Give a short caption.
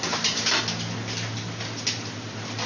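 Paper rustling and crinkling in short bursts as a pocket beagle noses and paws through a bin of loose papers, with scattered light clicks in between.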